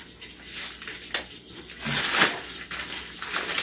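Paper packing wrap rustling and crinkling in several short handfuls as a fishing reel is unwrapped from it.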